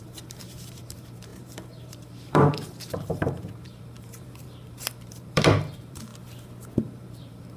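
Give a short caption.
Handling of paper scraps and a glue stick at a table: light rustles and taps of paper being picked up and pressed down.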